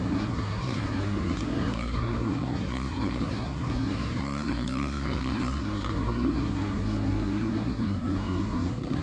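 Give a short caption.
ATV engine running hard on sand, its pitch rising and falling over and over as the throttle is worked.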